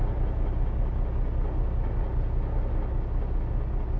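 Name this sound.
horn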